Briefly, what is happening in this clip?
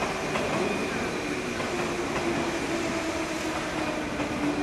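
A Yamatoji Line electric train running slowly through the station, with a rumble and a hum that slowly falls in pitch.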